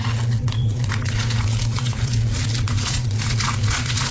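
Packaging crinkling and rustling as a planner sticker kit is handled, with a louder crinkle near the end. A steady low hum runs underneath.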